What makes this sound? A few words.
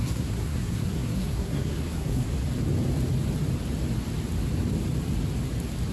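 thunderstorm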